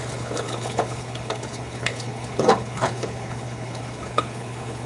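Roasted butternut squash pieces sliding off a metal sheet pan and dropping into a plastic food processor bowl: scattered soft taps and small thuds, the clearest about two and a half seconds in, over a steady low hum.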